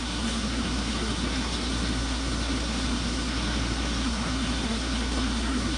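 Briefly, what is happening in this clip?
A steady mechanical hum under a constant hiss, unchanging throughout.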